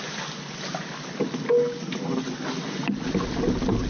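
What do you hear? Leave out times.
Kayak paddling: paddle strokes dipping and splashing in calm water.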